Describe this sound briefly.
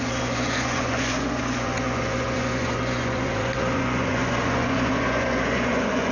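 Sany SY55C mini excavator's diesel engine running steadily as the machine works, lifting felled palm trunks.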